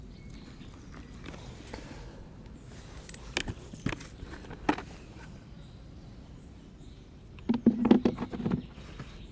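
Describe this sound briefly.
Scattered sharp clicks and knocks from gear being handled.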